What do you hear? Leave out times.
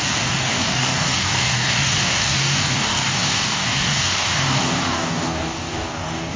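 The twin turboprop engines of an ATR airliner run as it taxis close by: a loud, steady engine noise with a low propeller drone.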